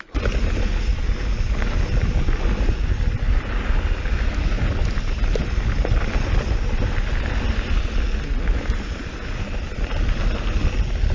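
Mountain bike riding over a dirt and rock trail: wind noise buffets the on-bike camera microphone over the rumble of the tyres, with a few sharp clicks and knocks from the bike rattling over rough ground. The noise starts abruptly just after the start.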